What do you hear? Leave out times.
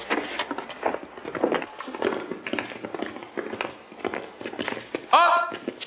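Footsteps of a group of men walking on a stone floor: many irregular, overlapping steps.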